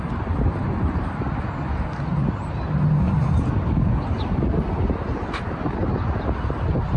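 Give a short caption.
Wind buffeting the microphone outdoors.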